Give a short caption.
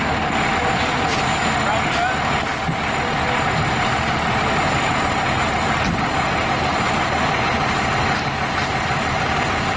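Fire engine running steadily at the scene, a dense engine noise with a constant high whine over it, as its pump supplies a hose line.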